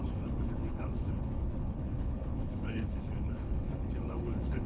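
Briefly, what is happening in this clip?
Steady low road and engine rumble heard from inside a moving motorhome's cab, driving through a road tunnel.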